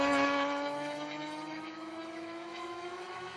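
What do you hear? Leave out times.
A car engine accelerating hard.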